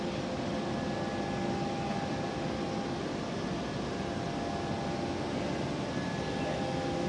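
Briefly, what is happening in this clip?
Hot forging line running.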